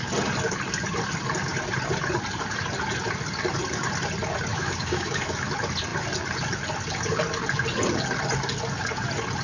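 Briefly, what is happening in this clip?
Water from a small fountain spilling steadily into a koi pond, a continuous splashing trickle.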